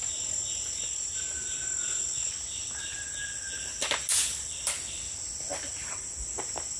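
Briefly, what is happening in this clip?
Tropical forest insect chorus.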